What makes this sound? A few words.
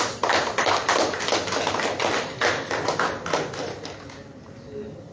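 clapping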